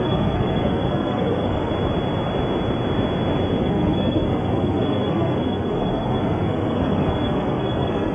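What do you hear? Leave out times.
Steady hiss with a thin high whine over it, unchanging throughout, from an old film or tape transfer rather than any sound of the scene.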